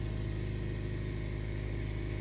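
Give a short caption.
A boat's engine running steadily at low trolling speed, an even drone that holds one pitch throughout, with a hiss of water and wind over it.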